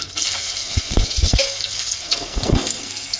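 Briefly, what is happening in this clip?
Crushed garlic and dried red chillies sizzling as they fry in hot oil with popped mustard seeds in a metal kadai, the tempering for a keerai kootu.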